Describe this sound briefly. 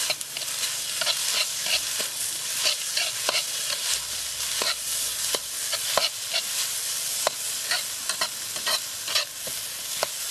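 Metal spatula scraping and knocking against a steel wok as chopped vegetables are stir-fried, over a steady sizzle.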